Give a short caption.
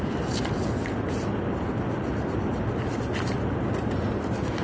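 Orange crayon scratching over paper while colouring, with a few sharper scrapes now and then, over a steady low background hum.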